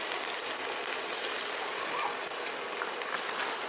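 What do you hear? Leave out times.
Chopped onions sizzling in hot oil in a pot, a steady frying hiss with scattered small crackles.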